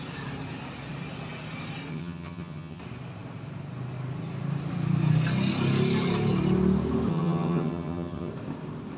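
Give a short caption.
Street traffic noise.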